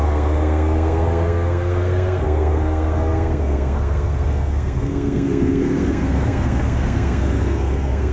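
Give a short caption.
Yamaha R3's 321 cc parallel-twin engine under hard acceleration at track speed. Its pitch climbs steadily through each gear and drops sharply at each upshift, several times over. A strong low rumble of wind noise runs underneath.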